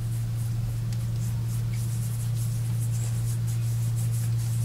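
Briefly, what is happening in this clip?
Fingertips rubbing face primer into the skin, heard as a string of faint soft strokes over a steady low hum.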